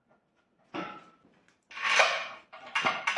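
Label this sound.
gearbox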